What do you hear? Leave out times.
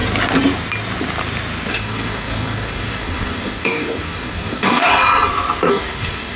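Steel ladle clinking against a stainless steel pot and scraping through chunks of elephant yam as they are stirred in simmering liquid.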